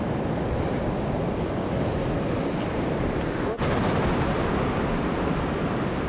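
Sea waves washing steadily against a rocky shore, an even rushing noise with wind buffeting the microphone; the sound dips for an instant a little under four seconds in.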